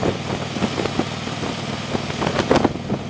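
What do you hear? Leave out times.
Motorcycle engine running steadily at cruising speed, heard from the rider's seat behind the windshield. Wind buffets the microphone in irregular short thumps.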